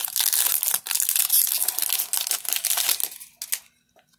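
Plastic trading-card pack wrapper crinkling while the pack is opened and the stack of cards is handled. Dense crackling for about three seconds, then it stops, leaving a couple of light clicks.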